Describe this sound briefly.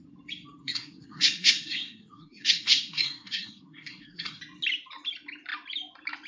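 Budgerigars chirping.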